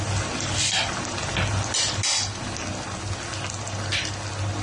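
A few short, light metallic clinks of cookware or utensils, the loudest about two seconds in, over a steady low hum.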